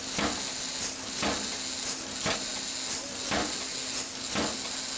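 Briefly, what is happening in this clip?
Motorised Lego Technic walking robot running.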